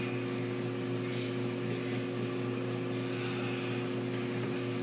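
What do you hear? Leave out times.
A steady low electrical hum, unchanging throughout, over faint room hiss.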